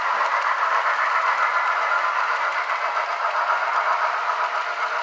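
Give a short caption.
HO scale model freight train running past on the track, its cars rolling and clattering steadily.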